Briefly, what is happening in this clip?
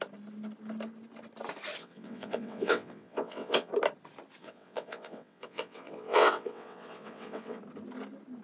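Hand work with tools on the wooden top of a cabinet.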